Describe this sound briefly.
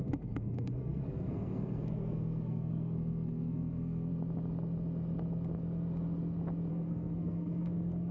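Yamaha XMAX scooter's engine running at road speed.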